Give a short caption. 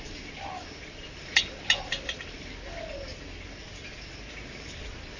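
Eggs being set one by one into a metal pot of water.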